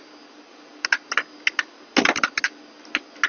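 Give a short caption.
Typing on a computer keyboard: irregular runs of key clicks with short pauses between them.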